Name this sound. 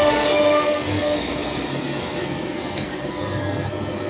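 CNC router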